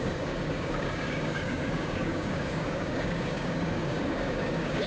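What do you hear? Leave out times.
Empty coal train's freight cars rolling past at a steady speed: a continuous rumble and rattle of steel wheels on the rails, heard from inside a car.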